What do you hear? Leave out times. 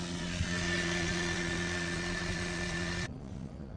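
Bambu Lab X1C 3D printer's fans running with a steady hum and whir.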